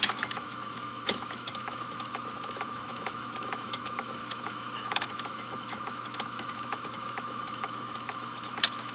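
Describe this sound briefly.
Rake head mechanism of an early-1900s Deering reaper running.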